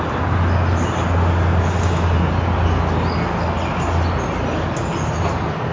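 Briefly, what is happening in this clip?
Used engine oil draining in a steady splashing stream into a drain pan.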